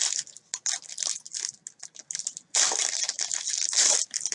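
Foil trading-card pack wrapper crinkling as it is handled and torn open, with two louder rips about three and four seconds in.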